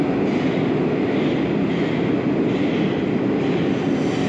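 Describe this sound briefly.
Moscow metro 81-765.3 'Moskva' train pulling out of the station.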